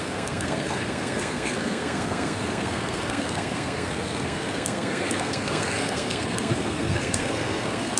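Steady rain falling on a pond's water and surrounding paving, an even hiss with a few sharp drip ticks.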